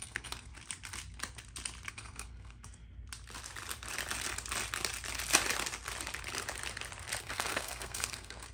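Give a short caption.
A small foil snack bag of mini Cheetos crinkling and crackling continuously as it is squeezed and tugged at by small hands to get it open.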